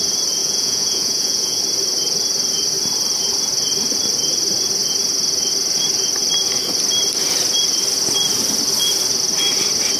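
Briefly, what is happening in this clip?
Steady high shrill of night insects such as crickets.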